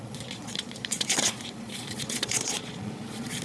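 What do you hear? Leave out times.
Paper pages of a booklet being turned and handled, with irregular rustles and crinkles throughout, over a faint low hum.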